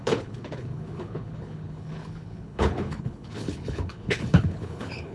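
A few scattered knocks and clicks with a little rustling, as things are handled by the wire dog pens, the loudest about two and a half and four and a half seconds in.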